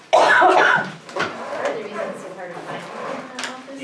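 A person's single loud, sharp cough about a third of a second in, followed by quieter room talk.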